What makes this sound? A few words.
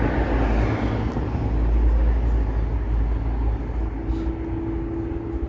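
vehicle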